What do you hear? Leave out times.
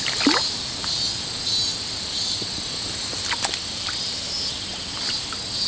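A chorus of insects chirping in pulsing bursts, with a steadier high hiss beneath. A few sharp clicks stand out now and then.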